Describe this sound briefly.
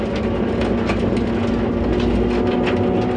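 Rally car engine heard from inside the caged cockpit.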